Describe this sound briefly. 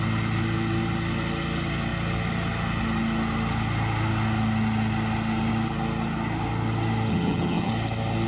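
Bobcat ZS4000 stand-on zero-turn mower running with its blades engaged while mowing, a steady engine note.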